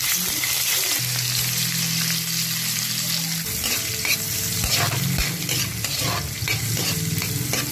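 Pork, garlic and spring onion sizzling in a hot metal pan while a spatula stirs and scrapes against the pan, with frequent short scrapes and clicks over the steady sizzle. A low steady hum comes in under it about a second in.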